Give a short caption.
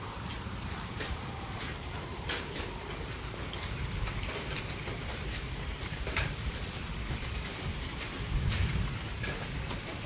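Light drizzling rain falling steadily, with scattered single drops ticking sharply on surfaces, over a low rumble underneath.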